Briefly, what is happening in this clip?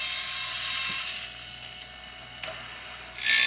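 Woodland Mills RS30 Pro sawmill blade sharpener running its cycle: the grinding wheel spins steadily, with short clicking and rasping bursts as the blade is advanced and a tooth is ground.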